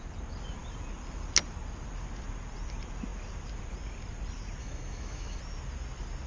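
Steady low wind rumble on the microphone, with faint distant bird chirps and a single sharp click about one and a half seconds in.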